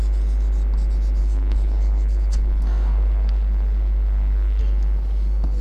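Loud, steady electrical mains hum, with a few faint clicks and scrapes of chalk writing on a board over it.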